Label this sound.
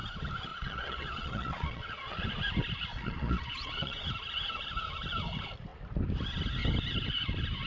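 fishing reel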